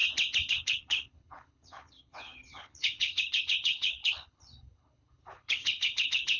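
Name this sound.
bulbul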